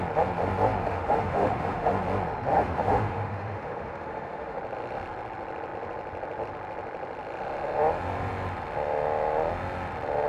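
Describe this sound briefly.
O.S. FT-120 Gemini II twin-cylinder four-stroke glow engine of a large RC model plane, heard close from on board.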